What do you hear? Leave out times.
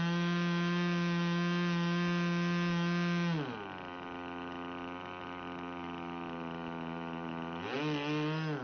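Nitro glow engine of a Seagull Boomerang V2 RC trainer plane, run up on the ground with the plane held back.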